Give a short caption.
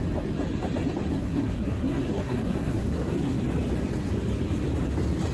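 Freight train's cars rolling past at steady speed.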